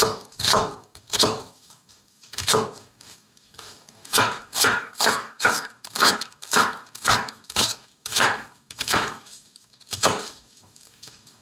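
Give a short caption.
A knife chopping an onion on a plastic cutting board.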